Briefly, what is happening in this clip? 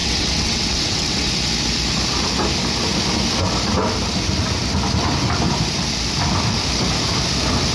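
Hyundai 215 excavator's diesel engine running steadily.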